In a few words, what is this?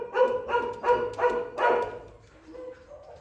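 dog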